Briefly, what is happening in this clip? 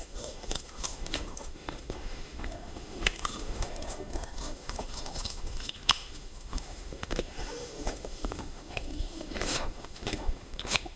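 Close-up eating sounds: sharp crisp crunches of bites and chewing into chocolate-coated snacks, repeated many times.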